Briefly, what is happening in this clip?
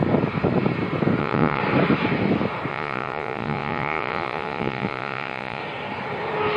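Airbus A320's IAE V2500 jet engines running at low power on the apron: a steady roar, with a faint steady whine coming through in the later part.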